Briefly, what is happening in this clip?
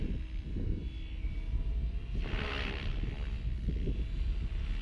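GAUI X7 radio-controlled helicopter flying high overhead: a faint steady motor and rotor whine under heavy wind buffeting on the microphone.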